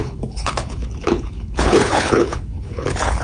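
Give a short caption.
Close-miked crunching and chewing of hard frozen ice and freezer frost in the mouth.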